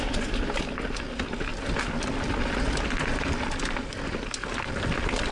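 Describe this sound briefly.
Mountain bike riding up a dirt and rock trail: tyres rolling over the ground, with many small clicks and rattles from the bike throughout.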